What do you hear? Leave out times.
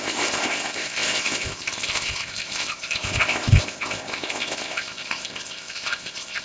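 Water running and splashing.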